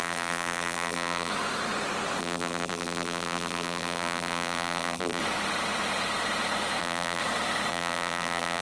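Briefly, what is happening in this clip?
Engine of a Mitsubishi crane truck idling steadily.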